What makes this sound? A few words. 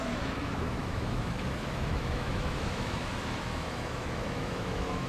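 traffic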